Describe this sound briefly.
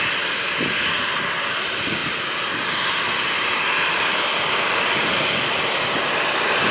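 Jet engines of a Boeing 737-800 taxiing toward and close past the listener.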